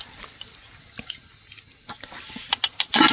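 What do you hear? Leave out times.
Eating sounds: scattered crunches and sharp clicks as crisp flatbread is broken and eaten.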